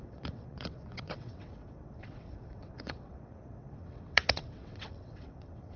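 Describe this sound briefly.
Antler pressure flaker working the edge of a rhyolite point: scattered small clicks and snaps of the antler tip on the stone.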